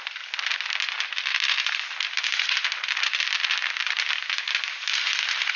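Fireworks crackling: a dense, rapid stream of sharp crackles and pops from crackling-star effects, with no deep booms.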